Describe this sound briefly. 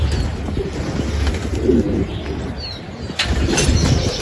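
Racing pigeons cooing around the loft, with flaps of wings now and then.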